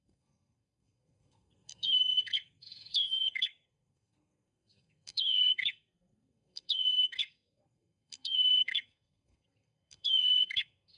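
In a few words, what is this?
songbird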